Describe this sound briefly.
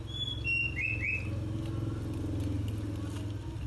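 Water misted from a hand-pumped spray bottle onto coco-peat bedding, with a steady low engine-like drone underneath.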